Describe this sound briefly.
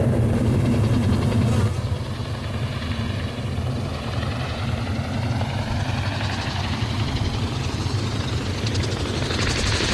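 SparrowHawk gyroplane in flight: a rapid chopping from its autorotating rotor over a steady low drone and rushing air noise.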